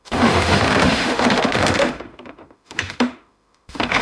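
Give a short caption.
Packaging crinkling and rustling by hand in irregular bursts, between short clicks and knocks of handled parts, as a toy playset is unboxed.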